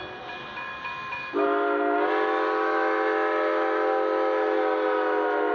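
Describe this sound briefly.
A 4-4-0 steam locomotive's Reading six-chime whistle blowing the grade-crossing signal: two long blasts, a short one and a long one, each sliding up to pitch as it opens. After the last blast the train rumbles through the crossing while the crossing signal's bell rings steadily.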